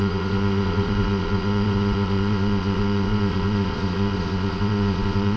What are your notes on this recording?
Inside the SEO powerplant. Walking upwards a steep staircase from the Kaverne to the transformator tunnel. The sound of electricity. Stolzemburg, SEO, Wasserkraftwerk, Im SEO-Wasserkraftwerk. Eine steile Treppe aufwärts von der Kaverne zum Transformatorentunnel. Das Geräusch von Elektrizität. Stolzembourg, SEO, usine hydroélectrique, À l’intérieur de l’usine électrique de SEO. Montée d’un escalier raide depuis la caverne jusqu’au tunnel du transformateur. Le bruit de l’électricité.